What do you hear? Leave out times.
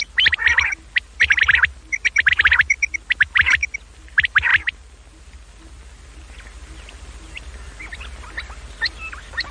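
Recorded common quail calls played as a lure for wild quail: rapid clusters of short, sharp calls, dense for most of the stretch.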